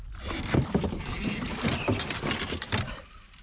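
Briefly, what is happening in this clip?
A large tarpon thrashing and splashing in the water against the side of a skiff as it is grabbed by hand.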